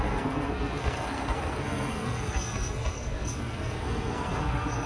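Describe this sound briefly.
KiHa 40 and KiHa 54 diesel railcars pulling slowly into the station close by: diesel engines running and wheels rolling over the rails in a loud, steady rumble.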